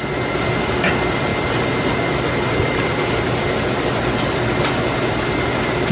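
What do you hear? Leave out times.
Steady cooking noise from a pot or pan on the stove.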